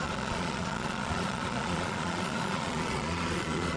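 A John Deere tractor's diesel engine running steadily under way on the road, with an even hum.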